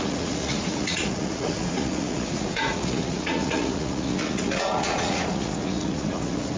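Working kitchen background: a steady low hum with scattered clicks and knocks of utensils and pans, and a ringing metal clink about five seconds in.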